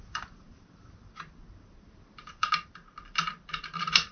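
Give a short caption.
Light metallic clicks and scrapes of small steel rifle parts being handled.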